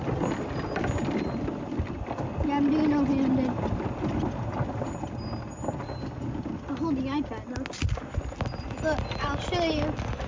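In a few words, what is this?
golf cart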